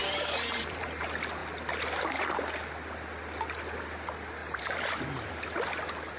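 Shallow river running steadily over gravel, with a few short splashes as a landed rainbow trout thrashes in the water at the bank.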